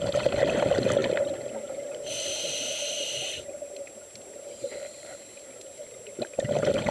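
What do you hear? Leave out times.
Scuba diver breathing through an open-circuit regulator underwater: a short hissing inhale through the demand valve.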